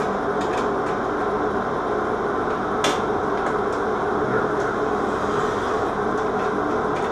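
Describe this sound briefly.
Steady ventilation fan hum, even in level throughout.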